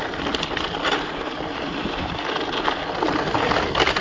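Mountain bike rolling along a hard-packed dirt trail: steady tyre noise with scattered clicks and knocks as the bike rattles over stones.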